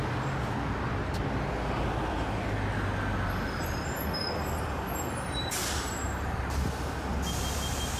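Street traffic noise: a steady low rumble of passing vehicles, with a short burst of hiss about five seconds in.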